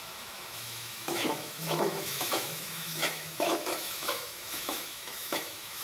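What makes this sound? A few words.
spoon stirring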